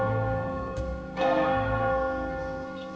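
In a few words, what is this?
church bell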